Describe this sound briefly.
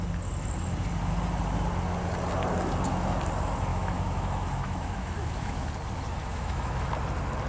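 Classic car engines at low speed.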